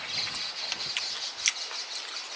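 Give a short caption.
Close-miked eating of kimchi stew and rice: wet chewing and lip smacking as a steady run of small crackles and clicks, with chopsticks tapping the pot and bowl.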